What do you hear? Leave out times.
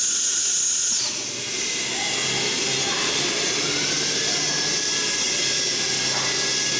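Twin-spindle CNC wood router with automatic tool change running: steady high spindle whine over a hiss.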